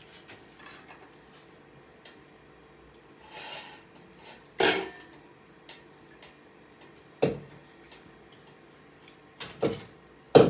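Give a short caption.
Stainless steel pots, bowls and utensils clanking against each other and the counter as they are handled.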